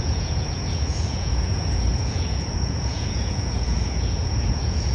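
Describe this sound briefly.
Insects chirring in one steady high unbroken tone, with short high chirps scattered throughout and a constant low rumble underneath.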